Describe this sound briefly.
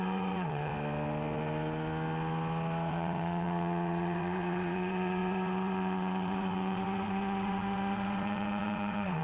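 Yamaha LC135 single-cylinder four-stroke engine, bored out to 150cc, running hard at high revs on track.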